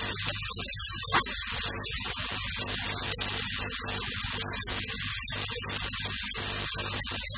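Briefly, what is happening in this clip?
Steady low electrical hum with a thin high whine and a hiss, unchanging throughout, with a few faint clicks.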